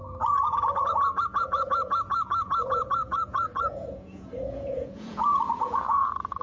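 Zebra dove (perkutut) calling: a fast run of short clipped notes, about six a second for roughly three and a half seconds, then another brief run about five seconds in, with softer, lower coos between.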